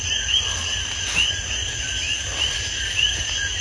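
Night chorus of coquí frogs, short rising chirps repeating several times a second, over a steady high insect trill.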